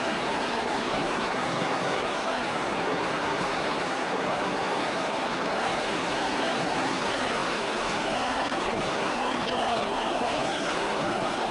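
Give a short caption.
River water rushing steadily over the riverbed.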